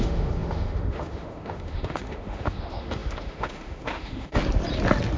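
Footsteps on a cobblestone street, a scatter of hard taps, with faint voices. The taps get louder and busier about four and a half seconds in.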